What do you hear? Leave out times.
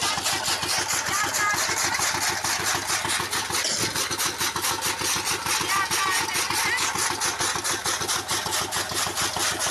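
Power-driven chaff cutter (kutti machine) running and chopping green fodder stalks as they are fed in, with a fast, steady chopping rhythm.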